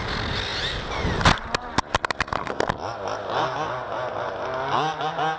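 Onboard sound of a radio-controlled 1/8-scale buggy running over rough tarmac with tyre and drivetrain noise. About a second in comes a rapid series of sharp knocks as the car tumbles and comes to rest. Then a rising motor whine from another RC car accelerating.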